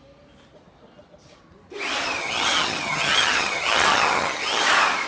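Rhythmic sawing, about one stroke every 0.7 s, each stroke with a falling squeal over a rasping noise. It starts abruptly about two seconds in, after a quiet stretch.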